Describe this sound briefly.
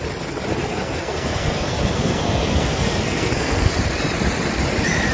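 Black Sea surf washing onto a sandy beach: a steady rush of breaking waves.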